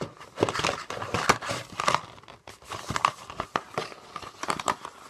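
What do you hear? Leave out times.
Card and paper packaging being opened and handled: irregular crinkling and rustling with sharp crackles throughout.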